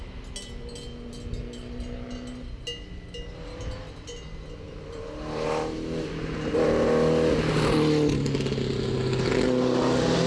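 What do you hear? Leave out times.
Historic racing car engines at full throttle: a car revs hard and changes up through the gears as it climbs toward the listener.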